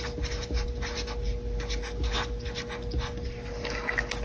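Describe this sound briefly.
Black marker writing on paper: a quick run of short strokes as a name and date are signed.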